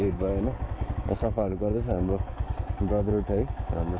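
Motorcycle engine running at low speed with a steady low pulse, heard from the rider's seat, with a man's voice talking loudly over it.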